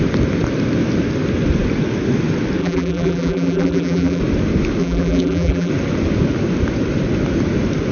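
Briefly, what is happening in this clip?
Steady rushing noise of the South Fork American River in major flood, running at about 26,000 cfs, with rain falling. A few faint ticks sound through it.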